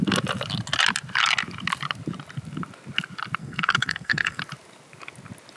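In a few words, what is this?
mussel flesh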